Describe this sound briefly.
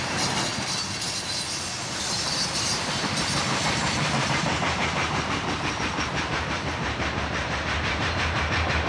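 Loaded coal hopper cars of a freight train rolling on the rails.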